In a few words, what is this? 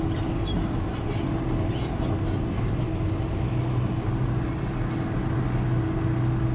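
tractor engine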